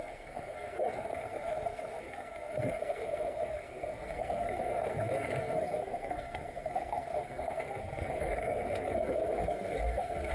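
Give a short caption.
Underwater sound in a swimming pool, heard through a submerged camera: scuba regulators' exhaled bubbles gurgling over a steady muffled watery rush, with a few dull knocks.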